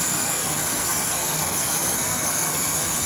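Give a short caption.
Antique sawmill running: the log carriage moving a large log along its rails toward the circular headsaw, making a loud, steady noise with a low hum beneath.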